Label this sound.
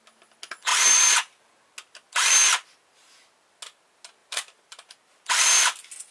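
power drill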